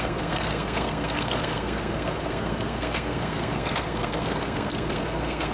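Soft brushing and paper handling as a glue brush spreads Mod Podge over collage paper, over the steady low hum of a room air conditioner. A sharp click about three and a half seconds in.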